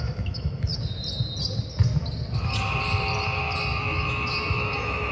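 Basketball bouncing on a gym floor during play, repeated thumps with short clicks and squeaks from the court. About halfway through, a steady high tone starts and holds.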